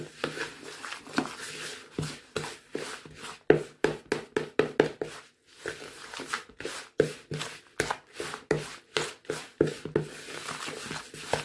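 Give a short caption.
A spoon stirring a stiff oatmeal biscuit mixture in a large plastic mixing bowl, scraping through the oats and clicking against the bowl.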